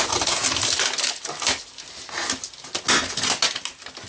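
A blade slitting the packing tape on a cardboard box: a run of rasping scrapes of tape and cardboard, with one sharp, loud scrape just after three seconds in.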